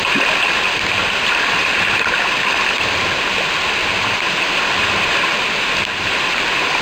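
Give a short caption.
Fast river water rushing steadily over rocks.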